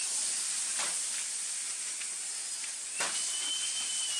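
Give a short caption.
Burning pyrotechnic figure: fountain fireworks give a steady, loud hiss.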